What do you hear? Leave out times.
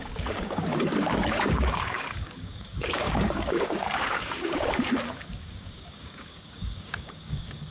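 Kayak paddle strokes: the blades dip and splash through river water in a run of swishes.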